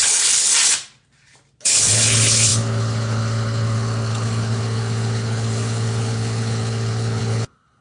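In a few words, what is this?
lathe motor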